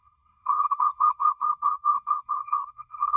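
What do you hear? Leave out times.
Zebra dove calling.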